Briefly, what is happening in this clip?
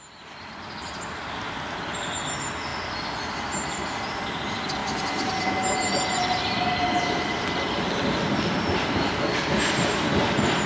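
Class 66 diesel locomotive running light engine, its EMD two-stroke V12 getting steadily louder as it approaches.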